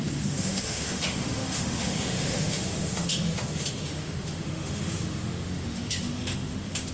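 A spoon and fork clicking now and then against a plate as someone eats noodles, over a steady low rumble that slowly fades.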